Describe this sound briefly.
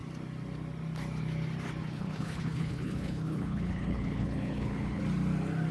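A steady low mechanical hum, growing gradually louder.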